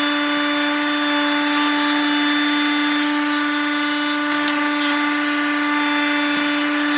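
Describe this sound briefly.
Spindle moulder (wood shaper) running at a steady speed with a constant whine, its cutter head spinning.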